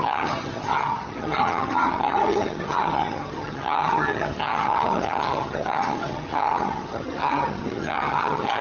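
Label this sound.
dog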